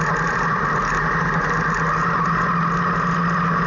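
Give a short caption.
Car engine running at a low, steady speed, heard from inside the cabin, with fine crackling of gravel under the tyres.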